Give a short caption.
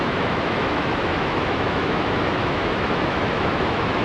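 Iguazu Falls' white water rushing in a loud, steady, even noise.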